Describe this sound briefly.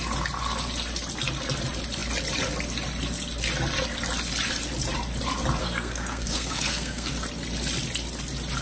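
Kitchen faucet running steadily into a stainless-steel sink while halved bell peppers are rinsed under the stream.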